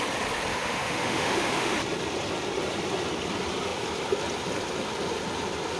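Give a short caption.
Shallow rocky stream rushing over stones and small cascades: a loud, steady rush of water.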